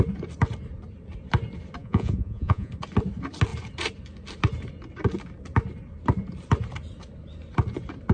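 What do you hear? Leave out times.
Basketball dribbled hard and low on asphalt in an under-drag drill.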